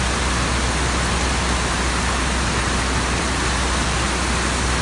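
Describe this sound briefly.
Steady, unchanging drone of a propeller aircraft engine, a deep low hum, blended with a constant hiss of rain.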